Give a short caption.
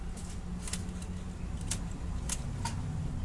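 Scattered small clicks and rustles of hands handling the wiring and plastic parts of a disassembled Brother DCP-T710W inkjet printer.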